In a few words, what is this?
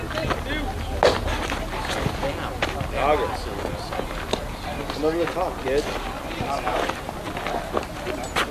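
catcher's mitt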